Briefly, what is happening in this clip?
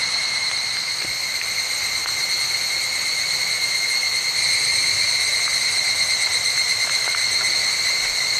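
A steady, high, finely pulsing chorus of insects, likely crickets, shrilling through the forest.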